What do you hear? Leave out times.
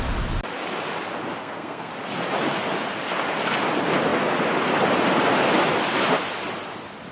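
Small waves washing up on a sandy beach.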